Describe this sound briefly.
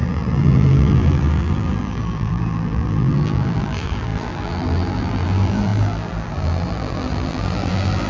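Heavy diesel tractor-trailers pulling away under load and passing, the engines working up through the gears with pitch climbing and dropping back at each shift, over road traffic noise.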